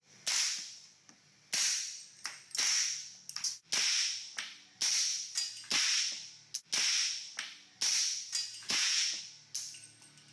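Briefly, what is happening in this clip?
Suppressed AR-pattern rifle in .300 AAC Blackout, fitted with an AAC 762-SDN-6 suppressor, fired semi-automatically.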